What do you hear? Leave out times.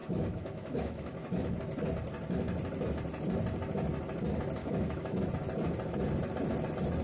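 Mechanical sewing machine stitching a seam in cotton fabric.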